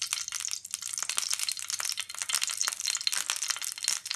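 Ghee sizzling and crackling as it melts in a hot nonstick pan, a dense run of small, rapid pops.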